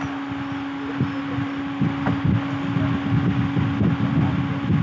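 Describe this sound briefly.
Badminton rally in a hall: rackets strike the shuttlecock and sneakers squeak and thud on the court over a steady fan-like hum.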